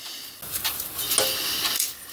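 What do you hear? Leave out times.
Hand work on a model steam locomotive boiler's sheet-metal cladding: irregular metallic clicks, taps and scraping as the clamping bands and thin cladding sheet are worked loose with a nut driver and pliers.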